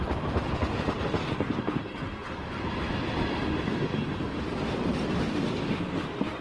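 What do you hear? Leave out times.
A train running past at close range: a continuous rumble of steel wheels on rail, with clickety-clack over the rail joints and some steady tones mixed in.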